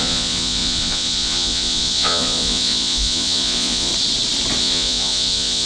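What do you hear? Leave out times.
A steady, high-pitched chorus of crickets chirring.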